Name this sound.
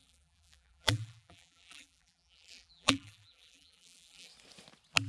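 axe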